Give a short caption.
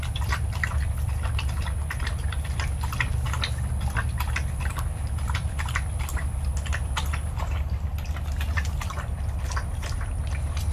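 Two dogs lapping milk from a steel bowl: a quick, irregular run of wet tongue clicks and slurps over a steady low hum.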